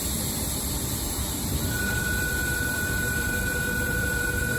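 Stationary Tangara electric train standing at the platform: a steady hissing hum, with a steady high whine that comes in about two seconds in and holds.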